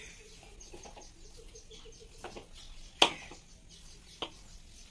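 Hands kneading soft rice-flour dough in a steel bowl, with a few sharp knocks against the bowl, the loudest about three seconds in. Small birds chirp faintly in the background.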